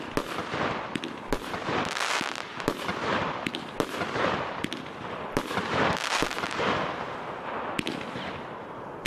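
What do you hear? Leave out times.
A Piromax Carbon 52-shot, 30 mm consumer firework battery (cake) firing shot after shot.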